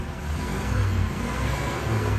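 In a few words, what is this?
car engine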